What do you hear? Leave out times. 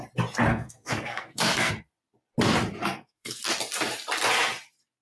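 Mailing packaging torn and pulled open by hand: a run of short ripping, rustling bursts with brief pauses between them.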